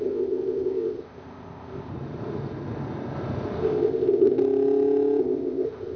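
Hankook RS4 tyres on a 2019 Mazda MX-5 RF squealing at the grip limit through corners at track pace, heard from inside the car over its engine. The steady squeal cuts off a little over half a second in and comes back about three and a half seconds in, holding until near the end.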